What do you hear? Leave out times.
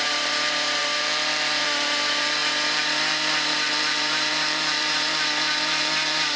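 Gas chainsaw cutting into a wood carving, held at high revs for long stretches.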